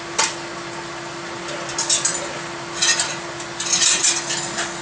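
Knocks and clatter of a heavy generator core with wooden end plates being tipped upright on a folding workbench. The sharp knocks come in scattered groups, loudest about four seconds in.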